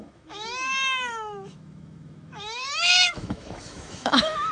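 Domestic cat giving two long, drawn-out meows, the first rising and then falling in pitch, the second falling.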